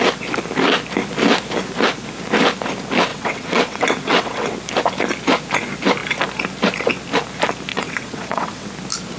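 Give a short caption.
Close-miked chewing of a deep-fried Oreo: a steady run of sharp crunches as the fried batter and cookie are chewed.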